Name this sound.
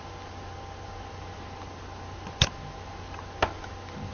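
computer mouse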